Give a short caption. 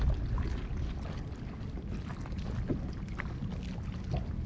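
Water lapping against a plastic kayak hull, with a low, uneven wind rumble on the microphone and a few light knocks.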